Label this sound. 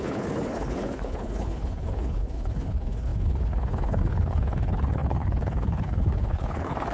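helicopter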